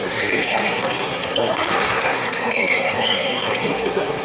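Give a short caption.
Badminton doubles rally in a large sports hall: rackets crack against the shuttlecock at irregular intervals and shoes squeal on the court, with voices in the background.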